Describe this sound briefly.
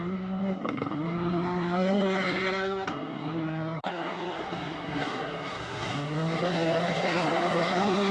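Rally car engines running hard at full throttle, pitch climbing and dropping repeatedly through gear changes as several cars pass in turn, some holding steady high revs between.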